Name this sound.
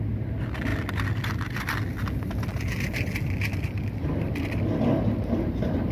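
crunching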